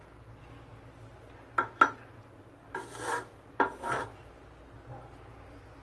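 A spoon scraping through cooked rice and knocking against a metal pot while the rice is spread in a layer for biryani: two sharp knocks, then two longer scrapes, and a louder knock at the end.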